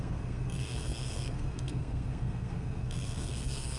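Boat engine running with a steady low rumble, with two stretches of high hiss, one about a second in and another near the end.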